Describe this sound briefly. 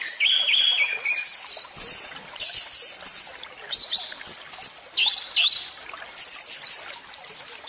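Small songbirds singing and calling: a dense run of high-pitched chirps, quick rising and falling whistles and rapid trills, one phrase after another with hardly a pause.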